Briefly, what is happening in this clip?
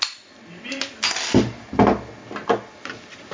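Small metal clicks of a wire pick working the pins of a cross-keyed (cruciform) padlock.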